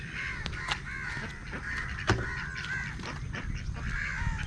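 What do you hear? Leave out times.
A small flock of domestic ducks quacking again and again, with other birds calling behind them.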